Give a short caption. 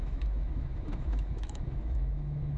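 Jeep Cherokee XJ engine and road noise heard from inside the cab while driving on snowy streets: a steady low rumble with the engine note rising and falling repeatedly as it accelerates and shifts, and a few sharp clicks.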